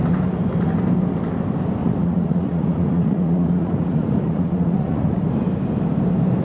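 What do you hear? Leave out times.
EF64 1000-series electric locomotive approaching slowly along the platform at the head of a train: a steady low drone with a constant hum.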